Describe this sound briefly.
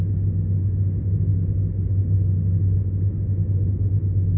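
Steady low drone of a car cruising at highway speed, heard from inside the cabin: engine and tyre noise.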